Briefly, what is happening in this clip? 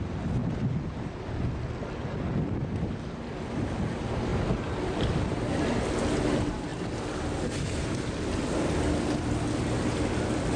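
Open canal tour boat under way: its engine runs steadily with a low hum, with water rushing along the hull and wind buffeting the microphone.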